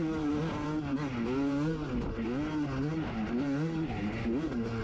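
Honda CR250 single-cylinder two-stroke dirt bike engine, with a cone-pipe exhaust, being ridden hard: the revs rise and fall again and again as the throttle is worked.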